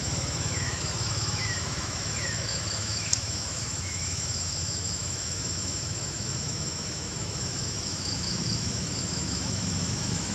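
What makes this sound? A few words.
insects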